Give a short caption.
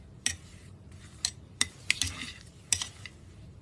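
A utensil stirring foam beads into slime in a glass bowl, making irregular crackles, squishes and clicks against the glass.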